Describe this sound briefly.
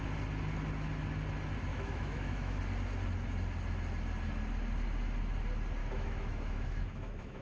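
A road vehicle driving, with a steady engine note and road and wind noise.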